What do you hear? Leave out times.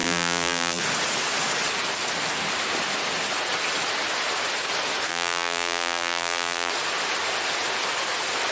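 Heavy rain falling steadily, an even hiss of a downpour.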